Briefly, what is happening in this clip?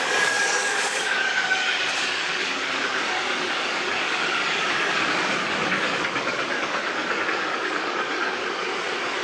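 A train passing on the line.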